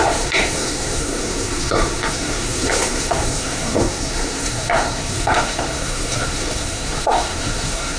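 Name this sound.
frying onions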